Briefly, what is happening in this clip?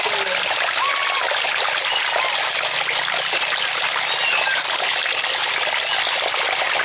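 Water trickling steadily.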